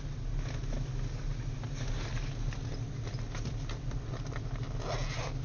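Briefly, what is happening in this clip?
A vehicle engine idling steadily, heard from inside the cab as a low hum.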